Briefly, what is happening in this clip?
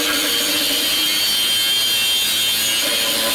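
Angle grinder switching on and grinding steadily into a welded-on steel bracket on a tractor frame, a loud continuous hiss of disc on steel.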